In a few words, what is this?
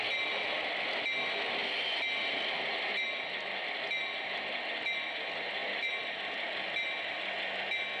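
model train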